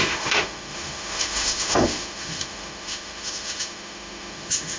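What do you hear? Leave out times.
Sharp clicks and light knocks of a hard plastic Price Pfister shower valve cartridge being handled, mostly in pairs.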